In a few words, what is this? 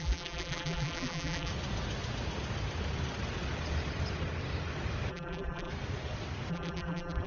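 background noise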